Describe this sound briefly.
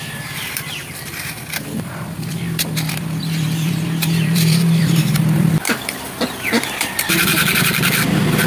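Knife scraping and shaving a small piece of bamboo by hand: scattered light clicks and taps.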